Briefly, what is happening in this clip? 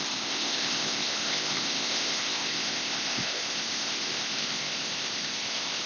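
Pond fountain jets spraying.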